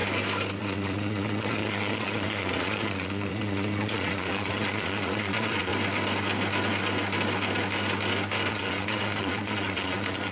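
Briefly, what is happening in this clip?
South Bend 9 lathe running while a large twist drill bores a cross hole through steel tubing spun in a four-jaw chuck: a steady motor hum under a constant cutting rattle.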